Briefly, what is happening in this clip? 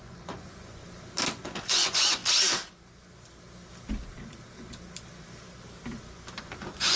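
Cordless drill/driver running in short bursts as it drives screws into the plastic case of a dehumidifier.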